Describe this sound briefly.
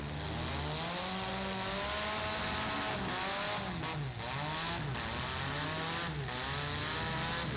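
Several compact-car engines revving hard in a demolition derby, their pitches rising and falling over one another, with knocks of the cars ramming each other.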